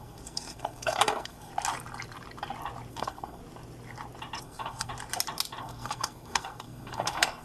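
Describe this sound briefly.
A hand pressing and moving wet cooked rice and vegetables in a metal pot: scattered moist clicks and squelches.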